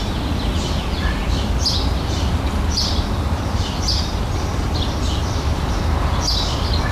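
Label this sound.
bird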